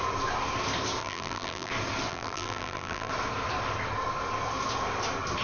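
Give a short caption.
A shower running steadily.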